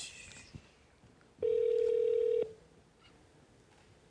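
Telephone ringback tone through a smartphone's speaker: the called phone is ringing and has not yet been answered. One steady, even tone of about a second sounds about one and a half seconds in.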